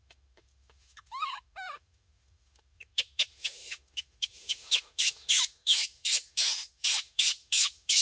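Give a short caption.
A bird calling: two short, wavering squeaky notes.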